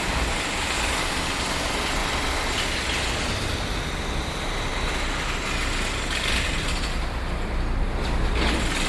Sec., Zhongzheng Rd., Changhua City - Construction noise
Construction noise, The traffic sounds, Binaural recordings, Zoom H4n+ Soundman OKM II